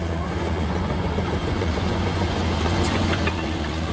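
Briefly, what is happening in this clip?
Shantui DH17C3 bulldozer's diesel engine running steadily at a constant pitch.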